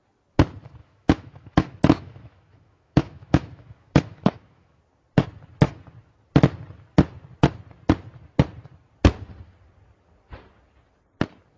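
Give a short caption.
Daytime fireworks.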